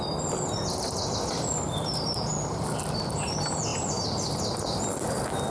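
Small songbird singing high, quick repeated notes in two short phrases, over a faint steady background hiss of the woods. A couple of faint clicks near the end.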